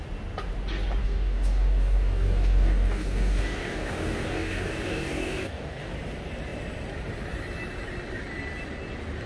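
Street traffic, with a deep low rumble that swells about a second in and dies away by about four seconds, as of a heavy vehicle passing, then a steady traffic hum.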